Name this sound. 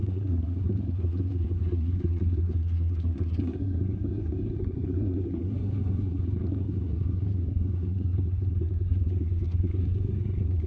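motorcycle engine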